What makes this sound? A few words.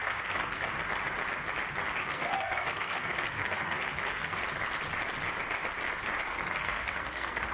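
applause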